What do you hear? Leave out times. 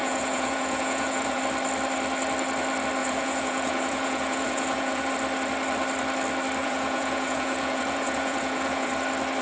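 Milling machine running a slitting saw through a copper block: a steady machine hum with a strong low tone and the noise of the cut.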